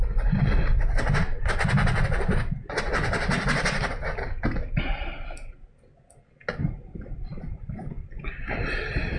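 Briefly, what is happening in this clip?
Paintbrush scrubbing oil paint onto canvas in quick, repeated strokes.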